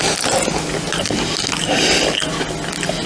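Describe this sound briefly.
Close-up chewing and crunching of a honey graham cracker dipped in vanilla pudding.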